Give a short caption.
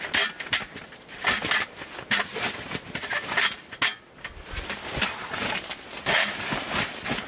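Folding aluminium camp table being put together: its slatted roll-up top and metal legs clatter and click against each other in many irregular sharp knocks.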